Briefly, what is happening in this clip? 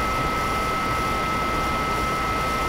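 Room tone: a steady hiss with a faint, even high-pitched whine underneath, and no other events.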